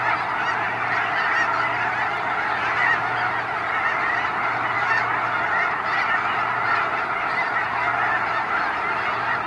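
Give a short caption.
A huge flock of snow geese calling all at once: a dense, unbroken chorus of overlapping high honks that keeps on steadily.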